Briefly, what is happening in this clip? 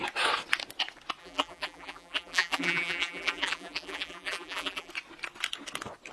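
Close-miked eating sounds.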